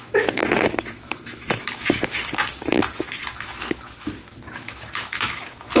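Young raccoons eating from a person's hands, with irregular chewing and smacking and the crinkling of the food packaging they are pulling at.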